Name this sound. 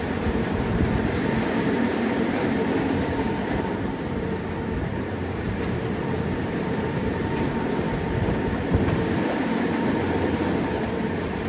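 train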